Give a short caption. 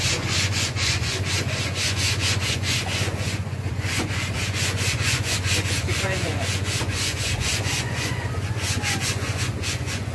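Paintbrush worked inside a small can of epoxy primer.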